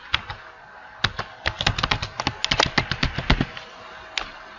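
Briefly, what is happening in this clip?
Computer keyboard keystrokes: a quick run of typing.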